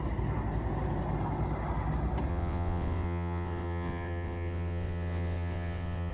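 Diesel train engine running with a steady low rumble, the sound of a train at a railway platform.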